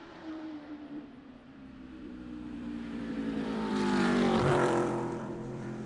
The Milwaukee Mile Raceway
A few stock cars taking practice laps. Olympus LS-10.